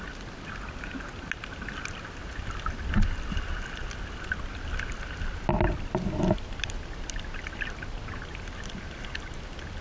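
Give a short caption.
Underwater sound picked up by a snorkeler's camera over a shallow reef: a steady, muffled hiss with a faint high band, broken by several sharp knocks and thuds.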